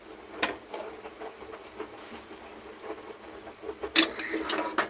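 A metal spoon clinking and scraping against an aluminium saucepan as brown sugar and water are stirred for caramel. There are a few sharp clinks, the loudest about four seconds in, over a faint steady hum.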